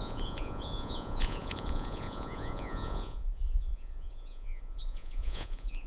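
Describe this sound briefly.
Small birds chirping and singing, many short calls overlapping, over a low steady background rumble.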